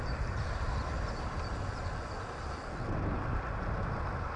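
Steady rush of wind on the microphone, with the rumble of road and tyre noise from riding along on a bicycle.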